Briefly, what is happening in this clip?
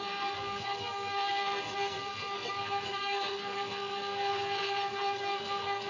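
CNC router spindle running with a steady high whine while its small carving bit cuts into a wood block, with irregular scratchy ticks of the cutting.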